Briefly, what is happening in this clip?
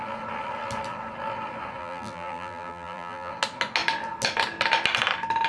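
Two roulette balls rolling round the wheel's ball track with a steady whirring hum that slowly fades.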